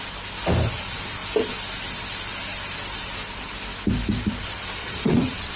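Thick sponge cake batter being poured out of a tilted stainless steel mixing bowl into a cake pan: a few soft knocks of the metal bowl, three close together near the end, over a steady background hiss.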